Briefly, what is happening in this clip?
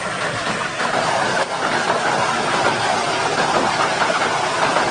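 Steady rushing of a small waterfall and stream.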